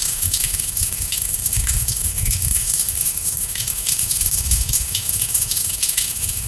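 Rain falling and dripping, many separate drops ticking over a steady hiss, with a low rumble underneath; the rain is easing off after a downpour.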